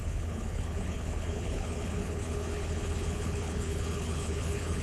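A vehicle engine running with a steady low drone.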